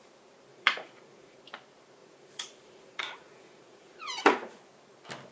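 A series of light knocks and taps as objects are handled and set down on a glass-topped wooden vanity, about six in all. The loudest knock, a little past the middle, comes right after a short squeak that rises in pitch.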